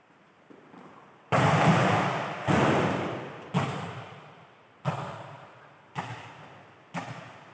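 Volleyball struck hard, then bouncing again and again on the court floor, each bounce echoing through a large hall. The loudest impact comes about one and a half seconds in, and the bounces that follow come about a second apart, growing fainter and slightly closer together.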